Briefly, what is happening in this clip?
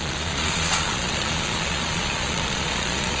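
Wood chipper's engine running steadily at idle, a low drone with no wood being fed through.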